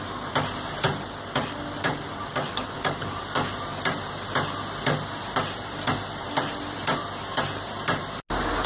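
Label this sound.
pendulum clock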